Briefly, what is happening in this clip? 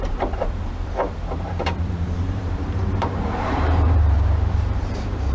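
Hand tap being turned into the drilled-out grab-handle screw hole in the car's steel roof rail to cut a new M5 thread, giving a few separate sharp clicks over a low rumble.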